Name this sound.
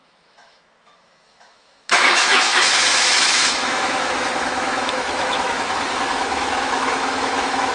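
motorcycle engine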